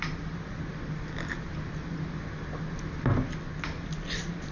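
A tall glass of Bloody Mary on ice being sipped, with a few small clicks, then set down on a wooden table with one solid knock a little over three seconds in, the loudest sound. A low steady hum runs underneath.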